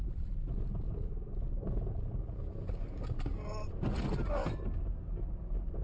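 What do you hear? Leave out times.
Steady low road-and-engine rumble heard inside a moving car.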